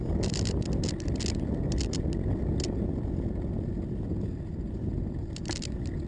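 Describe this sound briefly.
Wind rushing over the microphone of a camera riding on a moving bicycle, with scattered clicks and rattles from the bike jolting over bumps in the pavement.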